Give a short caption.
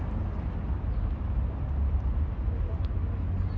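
Outdoor city street ambience: a steady low rumble of traffic with faint voices in the background.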